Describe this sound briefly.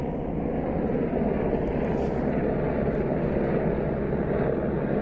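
Steady rushing wind noise buffeting the microphone on an open boat, with a low steady hum underneath.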